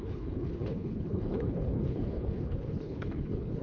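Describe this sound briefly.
Wind buffeting the microphone outdoors: a steady, rough low rumble, with a few faint clicks on top.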